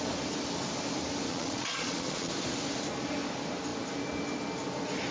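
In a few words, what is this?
train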